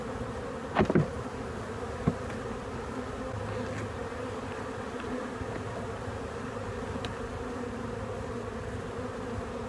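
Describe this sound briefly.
Honeybees buzzing steadily around an open hive.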